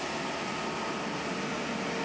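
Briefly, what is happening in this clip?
Engines of on-track maintenance machines running steadily as they travel slowly along the rails, with a steady whine over the engine noise.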